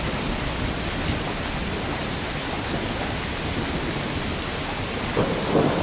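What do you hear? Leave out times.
Heavy rain falling steadily, with several low rumbles of thunder.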